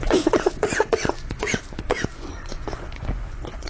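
A woman coughing in a quick run of short coughs, then once more, harder, at the very end: she has choked on a mouthful of powder-topped soy-milk mochi dessert.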